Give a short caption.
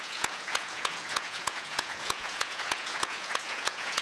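Large audience applauding loudly.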